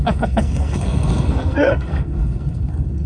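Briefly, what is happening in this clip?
Steady wind and sea noise on the microphone.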